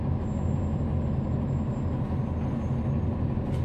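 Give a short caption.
Cummins ISL9 inline-six diesel engine of a NABI 40-SFW transit bus, heard from on board, running steadily with an even hum.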